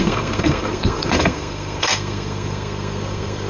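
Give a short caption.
OO-gauge Hornby class 37 model locomotive running on its test track, freshly serviced and running lurchily.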